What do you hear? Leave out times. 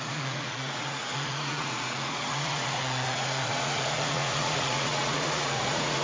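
International Harvester pulling tractor's turbocharged diesel engine under full load on a pull.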